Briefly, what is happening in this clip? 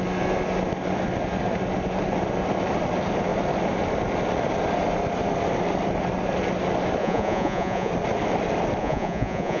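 Arctic Cat Jag 440 Deluxe snowmobile's two-stroke engine running steadily under way, its pitch wavering a little with the throttle, over a loud rushing noise.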